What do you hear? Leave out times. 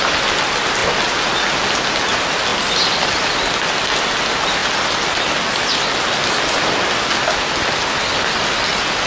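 Steady rain falling, an even hiss of drops on surfaces, with faint short high bird chirps now and then through the first two-thirds.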